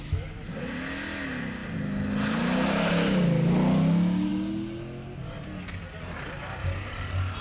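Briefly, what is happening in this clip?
Sports cars launching one after another from a hill-climb start line.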